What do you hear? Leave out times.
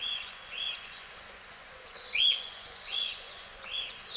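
Small birds chirping in repeated quick runs of four or five short notes, with some higher slurred calls, and a couple of louder noisy crunching or rustling bursts.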